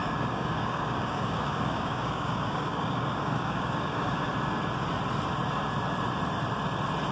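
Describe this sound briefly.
Steady rumble of idling engines and street traffic, with a faint even hum throughout.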